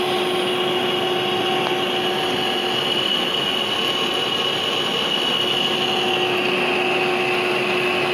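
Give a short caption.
Large engine lathe running steadily as it turns a heavy steel roller blank under the cutting tool.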